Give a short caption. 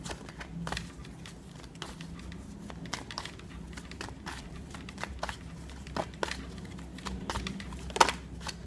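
Rider-Waite tarot cards being shuffled hand to hand: irregular soft flicks and clicks of cards sliding and tapping together.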